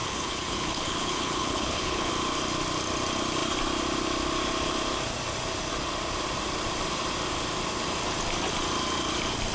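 Suzuki DR single-cylinder four-stroke enduro motorcycle engine running at a steady cruise on a dirt track, heard close up from the handlebars. Its note changes briefly about four and a half seconds in, then settles again.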